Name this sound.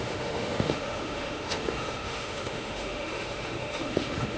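draining water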